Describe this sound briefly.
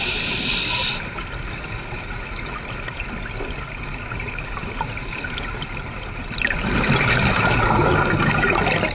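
Scuba regulator breathing underwater, three breaths: each begins as a burst of exhaled bubbles from the exhaust valve and ends with a short hissing inhale through the demand valve.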